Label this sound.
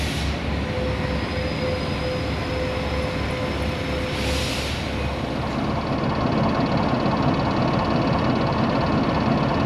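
diesel locomotive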